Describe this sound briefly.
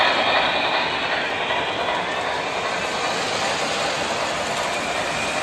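O scale model freight train rolling past on three-rail track.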